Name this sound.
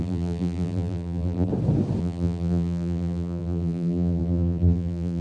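thunder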